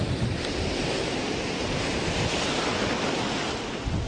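Surf breaking and foaming water washing over a rocky reef flat: a loud, steady rush, with wind buffeting the microphone as a low rumble.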